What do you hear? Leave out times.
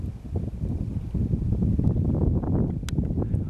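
Four-engine turboprop drone of a low-flying C-130 Hercules.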